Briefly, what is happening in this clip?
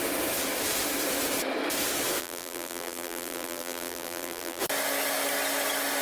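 Steady rushing hiss of compressed air from a paint spray gun.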